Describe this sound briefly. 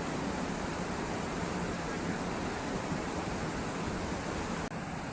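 Sea surf breaking on the shore.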